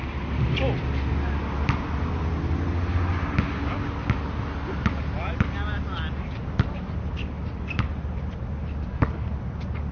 night basketball
basketball court at night
bounce, field-recording, traffic